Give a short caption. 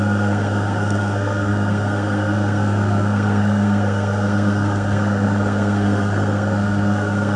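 Electric Dynam Tiger Moth RC biplane in flight, heard from on board. A steady simulated piston-engine drone comes from its onboard sound system, with a higher steady whine over it.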